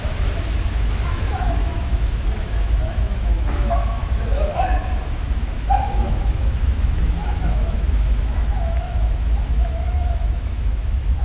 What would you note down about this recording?
Berlin, Bürknerstr., Hinterhof, narrow yard with two high trees, fresh wind and domestic sounds from open windows. (SD702, DPA4060)